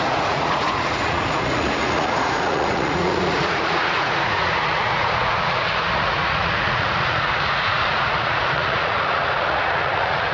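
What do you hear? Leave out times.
Airbus A330-200 twin-engine jet airliner landing, its engines loud and steady.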